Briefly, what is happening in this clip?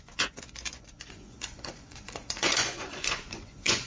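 Plastic clicks and snaps as the white plastic housing of Eachine EV100 FPV goggles is pried apart from its circuit board and handled.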